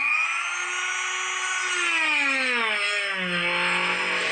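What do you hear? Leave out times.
Dremel rotary tool with a one-inch cutoff wheel cutting 1/8-inch smoked plexiglass: a high, steady motor whine that drops in pitch as the wheel bites into the plastic.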